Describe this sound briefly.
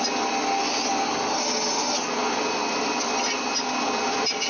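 Bench drill press running steadily with a constant motor whine, its bit drilling 5.5 mm clearance holes through small steel bracket plates.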